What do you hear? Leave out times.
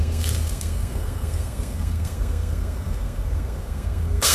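A few faint clicks of clamps and leads being handled.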